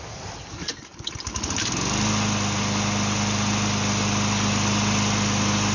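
Toro push mower's small engine pull-started: a short rattle of cranking about a second in, then it catches and settles into a steady, even run.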